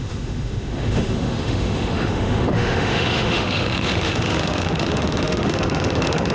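Steady low rumble of wind and surf on the microphone, with one sharp knock about two and a half seconds in. From just after the knock a faint high buzzing joins in.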